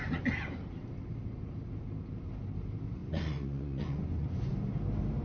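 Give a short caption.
MAZ-103 city bus running, heard from inside the passenger cabin as a steady low engine drone.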